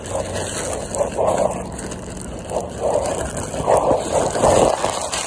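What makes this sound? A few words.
car, food wrapper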